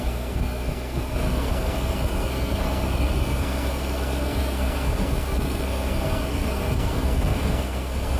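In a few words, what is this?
motorcycle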